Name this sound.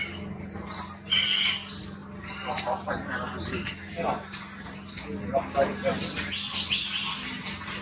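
bird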